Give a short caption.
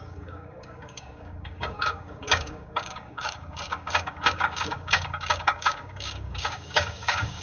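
Hand ratchet wrench clicking in quick runs as it is swung back and forth on the nut of a truck's upper control arm.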